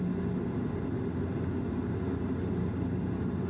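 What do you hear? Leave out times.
Cabin noise of a Bombardier Dash 8-Q400 turboprop in flight: the steady drone of its engines and propellers.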